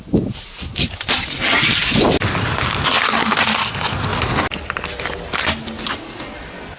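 Car tyre rolling slowly over small objects on asphalt and crushing them: dense crunching and crackling with sharp snaps, breaking off abruptly a little past halfway and starting again.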